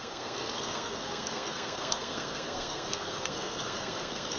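Scissors trimming paper, with three small sharp snips in the second half, over a steady hiss.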